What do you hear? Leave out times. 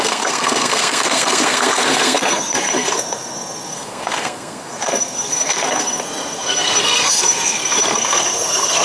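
Electric motors and drivetrains of RC scale crawler trucks running as they tow camper trailers, with a thin high whine that stops and starts as the throttle is worked. The tyres crackle over gravel and dirt.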